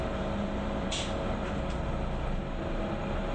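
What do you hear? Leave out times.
Diesel railcar's Niigata-built engine running steadily, a low drone with a steady hum and a few light clicks.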